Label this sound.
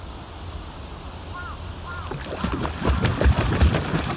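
swan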